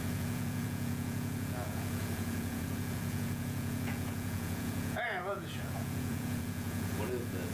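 A loud, steady low hum runs throughout, with a short bit of voice about five seconds in and another near the end.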